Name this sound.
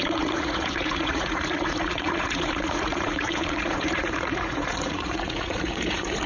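stream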